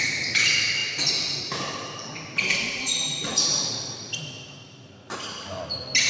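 Badminton rackets striking a shuttlecock in a fast doubles rally: a sharp, ringing ping from the strings with each hit, about every half second to a second.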